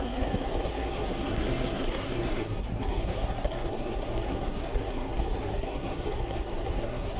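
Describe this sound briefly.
Royal Enfield Himalayan 450's liquid-cooled single-cylinder Sherpa 450 engine accelerating hard through the gears. The pitch climbs in each gear and drops sharply at each of four upshifts.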